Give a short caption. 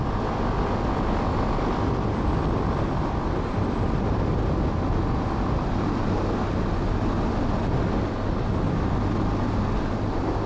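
Yamaha Fazer 250's single-cylinder engine running steadily at highway cruising speed, under a loud, steady rush of wind on the rider's microphone.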